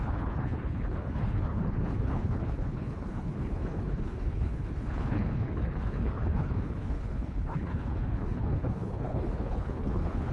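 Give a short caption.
Airflow of a paraglider in flight buffeting the camera's microphone: loud, steady wind noise, heaviest in the low end.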